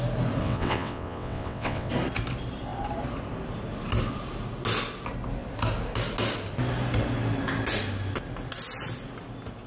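Plastic clicks and snaps as a laptop keyboard is pried out of its top case with a plastic pry tool, the retaining clips popping loose; the sharpest snaps come in the second half. A low steady hum underneath stops about eight seconds in.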